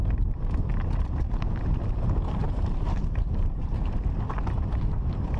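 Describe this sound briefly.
Mountain bike rolling fast down a loose, rocky trail: the tyres clatter over stones and the bike rattles in a dense run of short clicks and knocks, under a heavy low rumble of wind buffeting the camera microphone.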